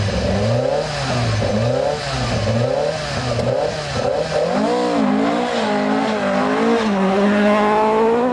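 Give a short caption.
Ford Escort Mk1 rally car's engine revving hard, its pitch repeatedly climbing and dropping with each gear change and lift as it is driven on a gravel stage.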